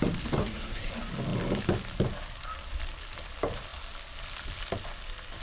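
Freshly added sliced onions sizzling in hot oil with a steady hiss, while a wooden spatula stirs them. About six short scrapes of the spatula against the pan sound through the sizzle.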